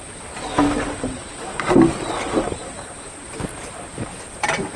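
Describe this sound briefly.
Irregular strikes of a tool on timber, chopping and knocking, often in quick groups of two or three with pauses between.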